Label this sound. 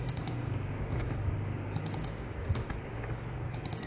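keyboard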